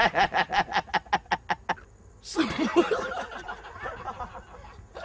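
Men laughing heartily: a fast, even run of "ha-ha-ha" at about seven a second for the first two seconds. After a short pause a fresh burst of laughter and a word follow, trailing off.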